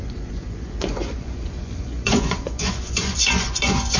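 Wooden spoon stirring browning rice in a stainless-steel Instant Pot inner pot. A little over two seconds in, a run of scrapes and clicks against the pot starts, with a light metallic ring.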